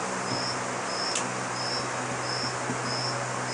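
Insect chirping steadily: short high chirps about every two-thirds of a second, over a low steady hum, with a single sharp tick about a second in.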